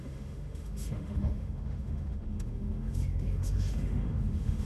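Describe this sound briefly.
Low, steady rumble of an idling or slowly creeping vehicle engine, heard from inside the vehicle, with a few brief sharp clicks.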